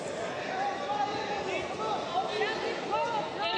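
Crowd of voices talking and calling out at once in a sports hall, overlapping so that no single voice stands clear: spectators and coaches around a grappling match.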